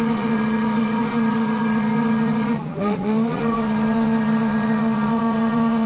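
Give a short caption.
Arctic Cat side-by-side race UTV's engine heard from inside the cockpit at full throttle, holding high, steady revs.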